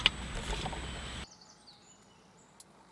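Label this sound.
camera noise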